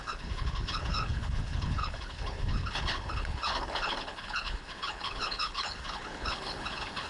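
Skis scraping and chattering over hard, rough-packed snow during a downhill run, with wind buffeting the helmet or chest camera's microphone as a low rumble. A few sharper clicks come about three and five and a half seconds in.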